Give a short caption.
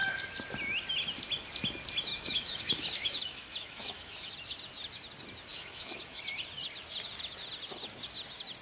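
Chickens.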